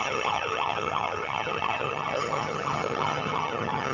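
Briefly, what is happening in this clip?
Busy road traffic with vehicle horns honking.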